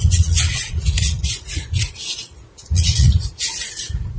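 Molded cardboard egg carton rustling and scraping as hands flatten and shape a torn piece, in irregular bursts with two brief pauses.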